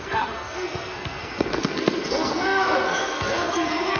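A basketball bouncing on a hard tiled floor during play, with sharp bounces loudest about one and a half to two seconds in. People's voices call and shout over it in the second half.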